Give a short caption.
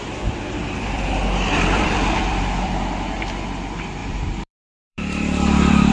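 Road vehicles passing close by on a hill road.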